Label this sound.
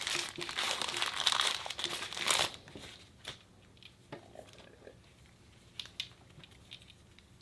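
plastic bag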